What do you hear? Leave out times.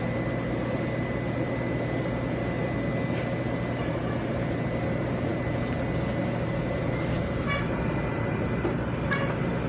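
Steady drone of a running vehicle engine.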